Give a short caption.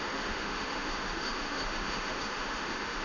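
Hacksaw cutting through PVC pipe: a steady, even sawing noise with faint, regularly spaced high ticks.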